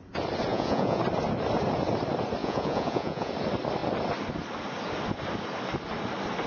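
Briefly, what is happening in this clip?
Wind rushing over the microphone and sea water surging and breaking along the hull of a Class40 racing yacht driving hard through rough seas.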